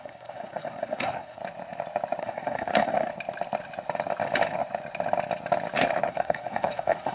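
Electric drip coffee maker brewing: a steady run of irregular, rapid bubbling, broken by a few sharper clicks.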